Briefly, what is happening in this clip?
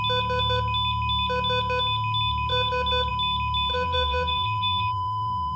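Patient monitor alarm.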